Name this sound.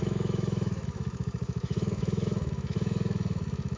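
ATV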